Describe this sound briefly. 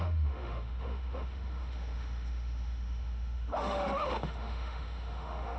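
Electric brushless-motor RC speedboat running on a pond, its faint whine rising and falling with throttle over a steady low rumble of wind on the microphone.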